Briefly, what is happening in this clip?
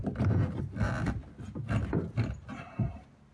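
PVC pipe and a plastic ball valve being handled and fitted together against a wooden bench top.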